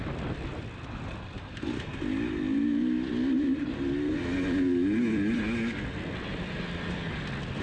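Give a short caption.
KTM 300 XC two-stroke dirt bike engine under race riding, opening up hard in repeated loud bursts and dropping back between them as the rider works the throttle.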